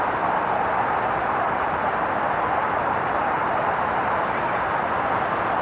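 Steady, even rushing background noise with no distinct calls, knocks or changes.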